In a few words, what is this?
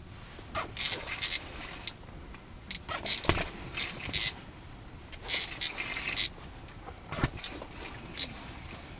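fishing reel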